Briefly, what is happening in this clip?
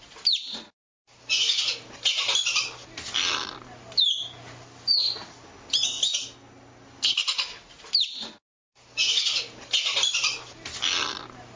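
Arctic ground squirrel calling.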